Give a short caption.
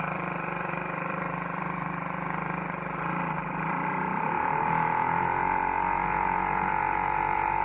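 1948 Hiawatha 1.5 hp two-stroke outboard motor running in a test tank, running pretty good and pumping water.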